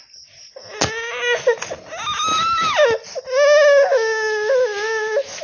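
Toddler crying: a sharp click about a second in, then long, high-pitched wailing sobs, two drawn-out wails in the second half.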